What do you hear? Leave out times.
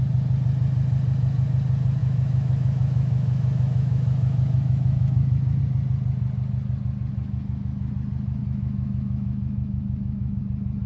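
Subaru WRX STI's turbocharged 2.5-litre flat-four engine idling steadily, with a low, pulsing exhaust note.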